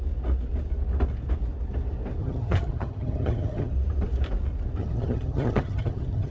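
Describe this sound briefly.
Talyllyn Railway narrow-gauge train carriage on the move, heard from inside: a steady low rumble with irregular sharp clicks and knocks from the wheels on the track.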